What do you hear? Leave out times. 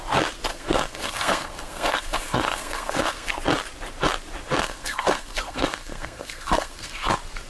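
Crunching and chewing of a mouthful of frozen purple shaved ice.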